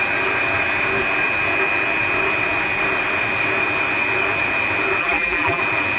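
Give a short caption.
Small electric grinder with a mounted grinding stone running at a steady high whine, lightly grinding the worn journals of a WSK 125 gearbox main shaft as it turns in a lathe under automatic feed. The lathe runs under it. This is a light pass that throws only faint sparks while the barrel-worn shaft is trued up.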